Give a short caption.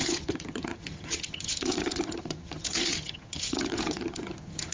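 A handful of eight translucent plastic six-sided dice rattled in the hand and rolled onto a book, clattering to a stop, again and again.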